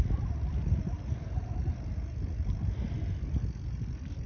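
Low, fluctuating rumble of a bicycle rolling over brick pavers, with wind buffeting the microphone.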